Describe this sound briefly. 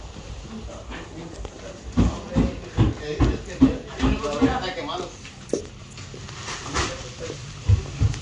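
Indistinct voice-like sounds.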